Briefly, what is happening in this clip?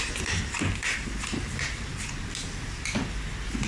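Sleeved trading cards being handled and set down on a cloth playmat: scattered soft clicks and taps.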